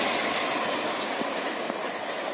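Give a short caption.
Express passenger train hauled by a WAP-5 electric locomotive passing close by at speed.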